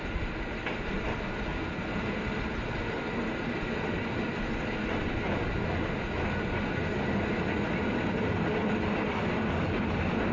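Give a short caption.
San Francisco cable car climbing the hill toward the listener on its rails, a continuous rumble and whir with steady high tones, broken by a few clunks.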